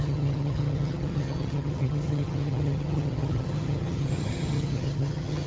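Loaded coal hopper cars of a freight train rolling steadily past, a continuous low rumble of wheels on rail, heard from inside a car's cabin.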